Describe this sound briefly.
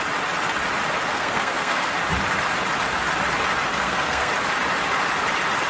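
Steady rain falling, an even hiss, with a few brief low thumps spread through it.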